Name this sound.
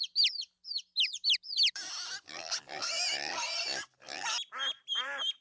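animals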